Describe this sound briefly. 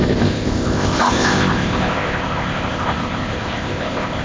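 Motorcycle engine idling with a steady low hum.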